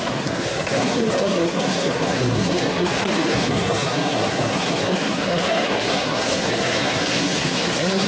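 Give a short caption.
Indistinct chatter of many voices echoing in a large sports hall, with a few sharp thuds scattered through it.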